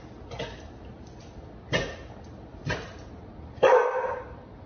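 Dog barking: a few short barks, then a louder, longer bark near the end.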